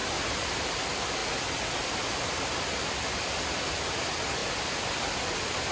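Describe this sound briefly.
Water pouring over a low dam's spillway into a brook, a steady, even rush of falling water.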